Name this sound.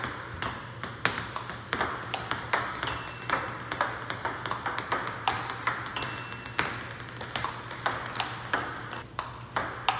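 table tennis ball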